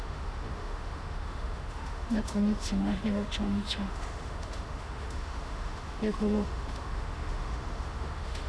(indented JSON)
{
  "title": "Märkisches Ufer, Berlin, Germany - tiny boats at the foot of river Spree ships, still fish, pigeon",
  "date": "2015-09-02 14:28:00",
  "description": "spoken words with the city sounds, wind\nfor the Sonopoetic paths Berlin",
  "latitude": "52.51",
  "longitude": "13.41",
  "altitude": "40",
  "timezone": "Europe/Berlin"
}